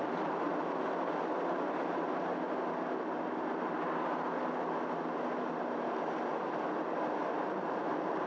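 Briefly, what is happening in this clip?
Steady in-cabin drone of a 1.9-litre diesel car on the move: engine hum mixed with road and tyre noise.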